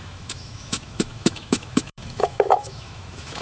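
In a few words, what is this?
cleaver, chicken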